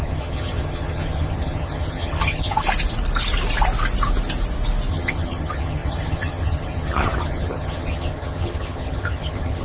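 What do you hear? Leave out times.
Pond water dripping and splashing in small, irregular bursts as hands and a plastic mesh basket scoop through shallow water, over a steady low hum.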